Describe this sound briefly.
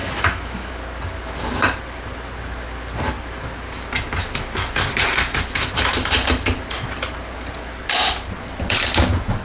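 Wooden pieces and an electric hand planer in its jointer jig being handled on a plywood bench.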